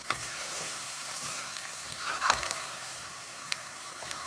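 Mustard-greens saag sizzling gently in hot desi ghee in a nonstick pan, with a few scrapes and knocks of the slotted spoon stirring it, the loudest about two and a half seconds in.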